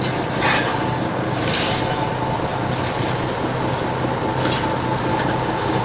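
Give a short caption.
LDH-Faur diesel-hydraulic shunting locomotive running steadily under load as it moves a rake of freight hopper wagons at walking pace, getting louder as it nears.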